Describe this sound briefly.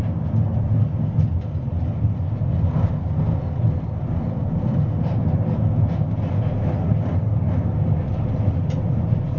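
Budapest Castle Hill funicular car running along its rail track: a steady low rumble with a few faint clicks.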